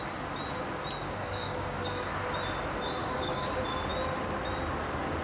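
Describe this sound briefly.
A bird sings a quick, repeated high phrase over steady outdoor noise.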